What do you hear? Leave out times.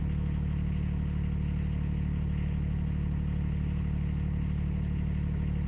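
An engine running steadily at an even pitch, with a few short clicks and clatters.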